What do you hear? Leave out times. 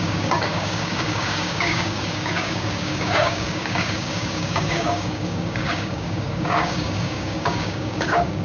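Chicken and broccoli sizzling in a steel wok while a spatula stirs them.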